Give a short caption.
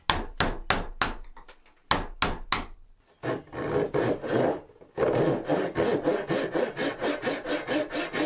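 Mallet driving a carving gouge into maple: bunches of quick, sharp taps with short pauses between them.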